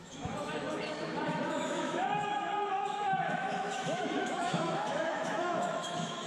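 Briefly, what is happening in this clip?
Basketball game sound in a large, echoing gym: a ball bouncing on the court amid players' indistinct calls.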